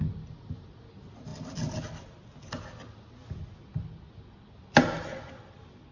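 Chef's knife cutting and scraping the peel off green bananas on a wooden cutting board: a few soft knocks, a scraping stretch about two seconds in, and one sharp knock on the board about five seconds in, the loudest sound.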